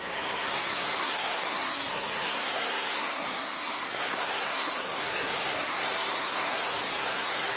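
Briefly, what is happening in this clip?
Sea surf breaking on a sandy beach: a dense, steady rushing hiss with wind on the microphone.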